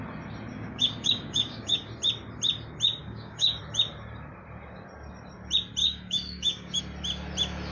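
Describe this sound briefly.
Young chicken chick peeping loudly, separated from its mother hen.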